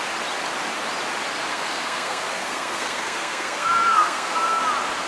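Steady outdoor hiss of wind and open-country ambience. About three and a half seconds in, a bird gives three short whistled calls, each rising and falling, about two-thirds of a second apart.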